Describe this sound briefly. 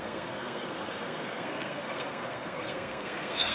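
House sparrows giving a few short, scattered chirps over steady background noise.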